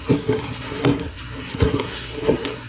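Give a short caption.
Footsteps climbing a wooden staircase.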